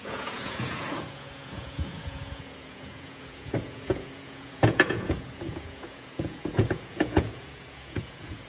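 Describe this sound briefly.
Rusty steel parts of a planer's feed-roller assembly being handled and fitted on a metal workbench.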